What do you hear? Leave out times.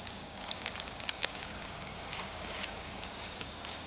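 Scattered small crackles and clicks of a clear plastic sweet wrapper being handled, over a steady low background hum.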